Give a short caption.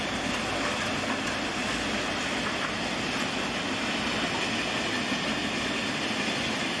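Freight train of open gondola wagons rolling past close by: a steady clatter and rumble of steel wheels on rail, with faint squealing tones.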